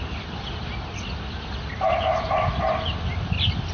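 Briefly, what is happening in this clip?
An animal calling in four short runs of rapid, repeated pitched calls.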